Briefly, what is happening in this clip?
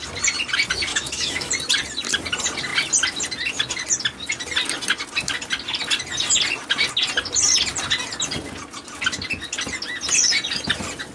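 Several finch nestlings close to fledging chirping in the nest, with many short, high calls that bend in pitch, over scratchy rustling and clicks of the nest material.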